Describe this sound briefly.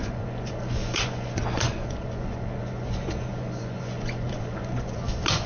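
Glossy Panini Prizm basketball cards being flipped through by hand, with about seven sharp, irregular snaps as cards are slid off the stack, over a steady low hum.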